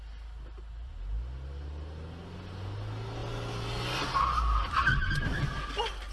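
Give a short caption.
A car engine accelerates, heard from inside a car.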